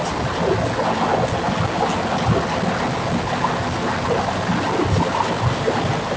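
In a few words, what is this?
generator engine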